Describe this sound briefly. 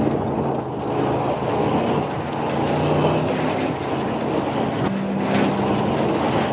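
Pickup truck engine running hard at speed, its pitch rising and falling, under a heavy rush of wind and road noise, with a few faint knocks.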